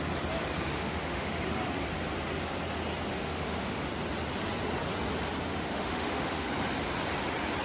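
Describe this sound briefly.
Shore-break waves crashing against a rock ledge and whitewater washing over a rocky beach: a steady rush of surf.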